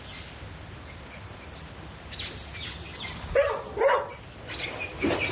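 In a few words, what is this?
bird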